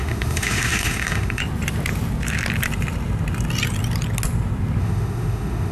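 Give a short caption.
A cover strip installation tool is pushed along a steel linear guide rail, snapping the sharp-edged metal cover strip into place with scattered clicks and scrapes.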